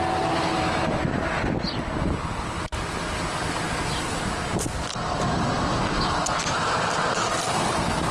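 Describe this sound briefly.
Handling noise around a pickup truck: a run of scattered clicks and knocks with a few sharp strikes.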